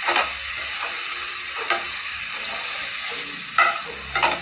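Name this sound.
frying food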